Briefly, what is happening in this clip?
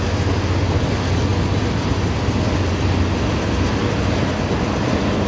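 Freight cars of a manifest train, covered hoppers, boxcars and tank cars, rolling steadily past with a continuous low rumble and clatter of wheels on the rails.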